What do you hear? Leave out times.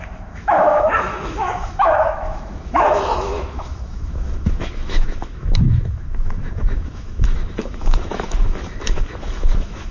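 Footsteps crunching irregularly through dry leaf litter and brush.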